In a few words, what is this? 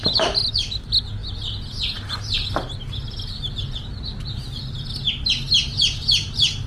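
bird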